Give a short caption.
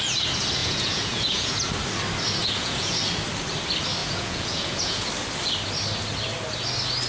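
Many small birds chirping continuously over a faint low drone from a distant EMD GT22 diesel locomotive approaching.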